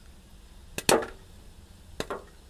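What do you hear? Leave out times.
Popcorn kernels popping in hot oil under an upside-down aluminium foil tray on a griddle.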